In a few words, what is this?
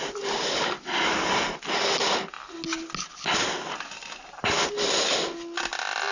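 breathing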